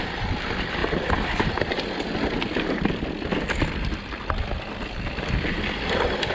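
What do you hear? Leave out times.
Mountain bike riding down a rocky dirt singletrack: wind rumble on the microphone with tyres crunching over stones and the bike rattling over bumps.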